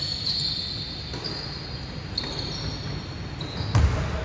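Basketball being played on a hardwood gym court: ball bouncing, with a loud thud about four seconds in, and high sneaker squeaks on the wooden floor.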